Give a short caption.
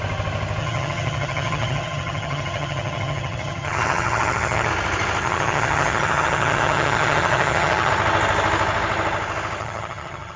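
Tractor diesel engine running steadily while pulling a boom sprayer that mists herbicide over a field, with an even low firing rhythm.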